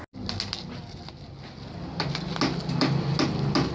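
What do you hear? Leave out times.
Plastic wrapping being pulled and crinkled off a small bottle of brake fluid.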